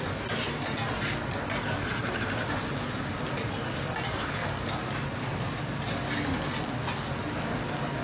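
Thick beef steak sizzling on a flat steel teppanyaki griddle, a steady hiss of searing. Sharp metallic clicks of metal utensils against the griddle come several times in the first half.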